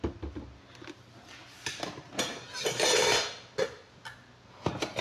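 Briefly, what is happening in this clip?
Scattered clinks and knocks of kitchen utensils and containers being handled.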